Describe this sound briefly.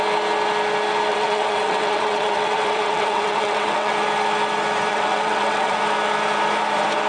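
Electric oil-free snack maker running with a steady motor hum while the popcorn kernels in its drum heat up, before most of them pop.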